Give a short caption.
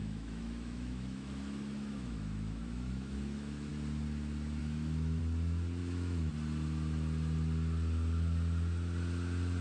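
Honda R18 1.8-litre four-cylinder engine, fitted with a cold air intake and aftermarket exhaust, running on a chassis dyno: the revs climb and drop back several times as it pulls, with a rising whine from the spinning wheels and roller underneath.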